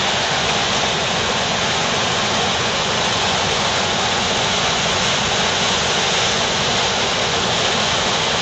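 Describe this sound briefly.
Loud, steady rush of whitewater pouring over rocks in mountain river rapids and small cascades.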